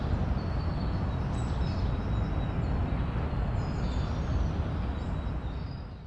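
Outdoor park ambience: a steady low rumble with birds chirping here and there. It fades out to silence near the end.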